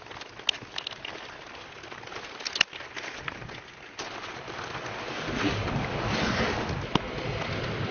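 A few sharp clicks and taps of hand tools against metal engine parts, the loudest about two and a half seconds in, then a steady rustling, scrubbing noise from about five and a half seconds in.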